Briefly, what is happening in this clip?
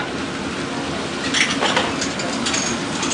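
A metal ladle clanking and scraping against a wok, with repeated sharp metallic strikes, some ringing briefly. A steady roar runs underneath.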